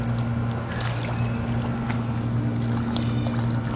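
A steady low hum with faint water splashing and sloshing, and a few light clicks.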